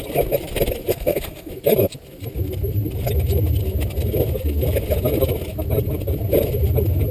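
Cessna 172's piston engine and propeller running, heard inside the cabin as a steady low drone. After a brief dip about one and a half seconds in, it steps up a little and holds steady.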